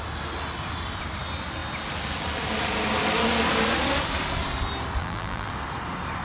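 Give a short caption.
A quadcopter's brushless electric motors and propellers buzzing as it flies past.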